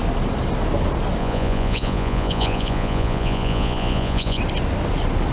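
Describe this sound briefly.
Small finches chirping: short, high calls scattered irregularly.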